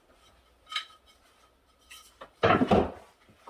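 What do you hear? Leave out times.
Wood pieces and hand tools being handled on a work surface while a board is measured and marked.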